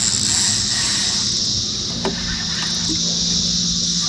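Steady high-pitched insect chorus, with a faint low hum underneath that shifts in pitch about two seconds in and a single small click soon after.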